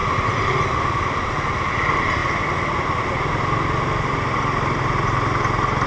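Motor scooter's small engine running steadily as it is ridden slowly in traffic, heard as an even, unbroken drone.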